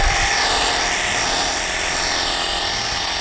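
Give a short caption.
Wosai MX-001 cordless pressure washer running steadily with its foam generator attached, spraying shampoo foam: an even electric motor-pump whine mixed with the hiss of the spray.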